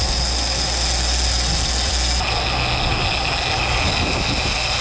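Suzuki 140 hp outboard motor running steadily under way, with a low engine hum and the rush of wind and water around the boat; the mix shifts about two and a half seconds in.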